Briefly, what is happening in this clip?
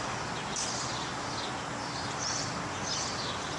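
Outdoor ambience: many short, high bird chirps over a steady background hiss.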